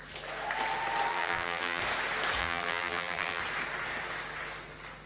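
Audience applauding, swelling within the first second and gradually fading away toward the end.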